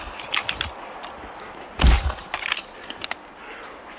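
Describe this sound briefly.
Tuatahi work axe chopping into an old, semi-dry, partly frozen sugar maple log.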